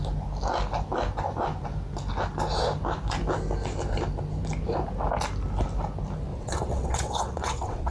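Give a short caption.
Close-up chewing and biting of crisp food, with many irregular crunches, a few of them louder than the rest.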